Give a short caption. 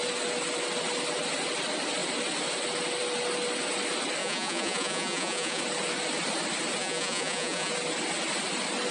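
Steady machine noise from a CPP three-layer co-extrusion cast film line running.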